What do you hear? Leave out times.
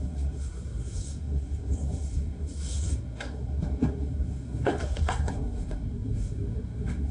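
Hard plastic toy doctor-set pieces being handled and set down on a plastic playset: scattered light clicks and taps with short rubbing scrapes, over a faint steady low hum.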